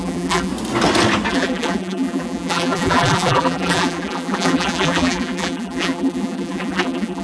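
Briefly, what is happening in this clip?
JCB 3DX backhoe loader's diesel engine running steadily while the backhoe bucket digs into stone rubble, with frequent irregular knocks and scrapes of rock against the steel bucket.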